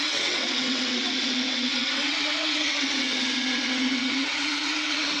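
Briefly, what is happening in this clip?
Motor of concrete-pouring machinery running steadily.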